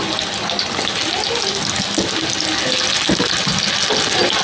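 Hot oil sizzling and crackling around halved raw mangoes frying in a pan, with a few soft knocks as more pieces are set in.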